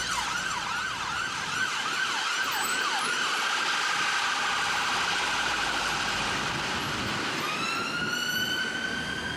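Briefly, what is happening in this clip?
Two-tone UK ambulance siren on a Volkswagen Tiguan rapid response car: a slow wail falling and rising.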